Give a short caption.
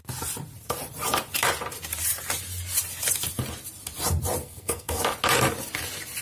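Scored cardstock being folded and creased flat by hand and with a bone folder: irregular rubbing, scraping and paper rustling against a cutting mat.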